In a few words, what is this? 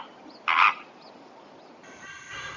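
eagle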